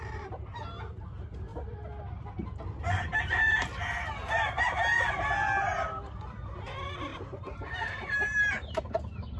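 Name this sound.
rooster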